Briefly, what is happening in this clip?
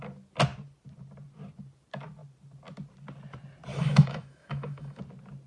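Paper trimmer in use: knocks and clicks of the blade carriage and rail as card is positioned.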